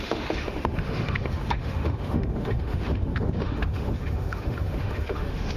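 Wind buffeting the microphone over a choppy sea, with water splashing and slapping against a kayak hull in many small irregular splashes.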